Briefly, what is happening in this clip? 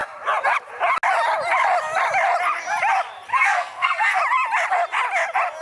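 Many harnessed sled dogs yipping, barking and howling together in a dense, continuous chorus of high, excited yelps.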